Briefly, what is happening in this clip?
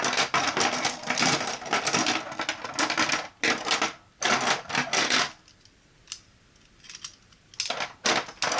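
Clear plastic bag crinkling and rustling close to the microphone as it is handled and opened.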